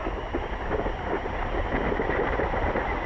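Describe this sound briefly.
Airflow from a paraglider in flight buffeting the microphone: a steady, uneven rush of wind noise, heaviest in the low rumble.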